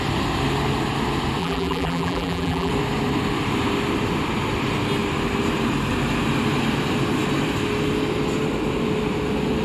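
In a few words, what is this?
truck engine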